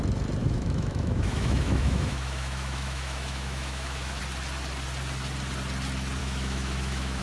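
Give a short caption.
Wind buffeting the microphone while riding along a road.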